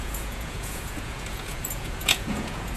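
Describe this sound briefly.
Eating by hand from steel dishes: scattered light clicks and metallic clinks as fingers pick food from a steel plate.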